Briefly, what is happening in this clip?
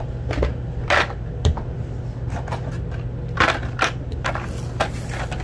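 Carded Hot Wheels packages being pulled out of a cardboard case: plastic blisters and card stock clacking and scraping against each other in short rustles and clicks.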